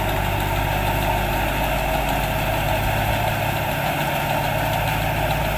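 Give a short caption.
Belarus tractor's diesel engine running steadily under load as it drives a wheat thresher, the engine and the turning thresher making one continuous mechanical drone.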